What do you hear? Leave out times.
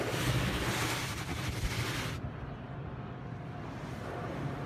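Automatic car wash heard from inside the car: cloth brushes slapping and sweeping over the windshield and body with water spraying, over a steady low hum.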